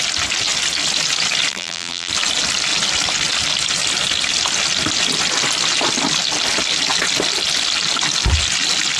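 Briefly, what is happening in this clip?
Eggs and sliced sausage frying in a pan: a steady sizzle with scattered crackles and pops.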